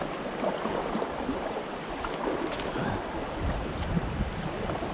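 River current rushing over a rocky shallow. A low rumble of wind on the microphone joins in about halfway through.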